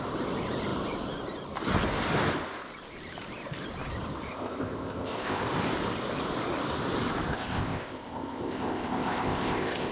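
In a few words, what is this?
ocean surf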